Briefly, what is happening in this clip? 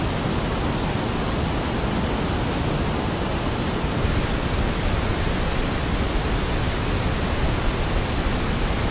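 Steady pink noise used as a headphone test signal.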